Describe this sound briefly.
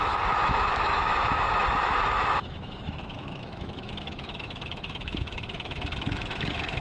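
Live-steam garden-scale model steam locomotive running with a steady hiss of steam.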